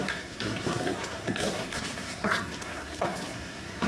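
A wooden spatula stirring chicken curry gravy in an aluminium pressure cooker, with wet scraping and a few sharp knocks of the spatula against the pot.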